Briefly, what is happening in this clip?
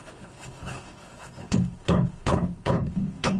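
Hammer blows on wood in quick runs of several strikes, with wood rubbing and scraping between the runs.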